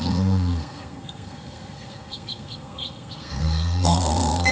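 A person snoring in sleep: two long, low snores, one at the start and another about three and a half seconds in. An alarm clock starts beeping right at the end.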